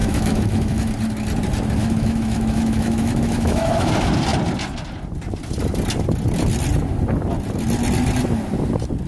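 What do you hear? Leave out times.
1983 GMC Topkick dump truck's engine running while its hydraulic hoist raises the dump bed, with a steady whine over the engine.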